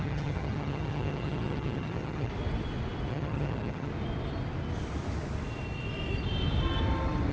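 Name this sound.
jet engine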